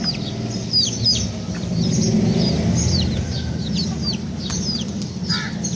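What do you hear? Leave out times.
Aseel chicks peeping constantly in quick, high, falling notes, with adult hens clucking now and then among them.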